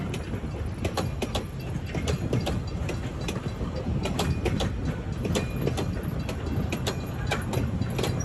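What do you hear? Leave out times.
Narrow-gauge passenger coaches rolling past, with a low rumble and rapid clicking of wheels over rail joints that grows louder.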